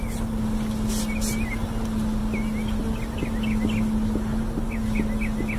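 A package of honey bees humming steadily, with two short hissing squirts of a trigger spray bottle about half a second in as sugar water is misted onto them. A bird chirps in quick series in the background.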